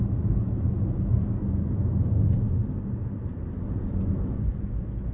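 Steady low rumble of a car driving, with road and engine noise heard from inside the cabin, easing slightly about halfway through.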